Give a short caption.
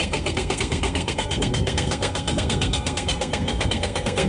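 Diesel engine of heavy construction equipment running steadily close by.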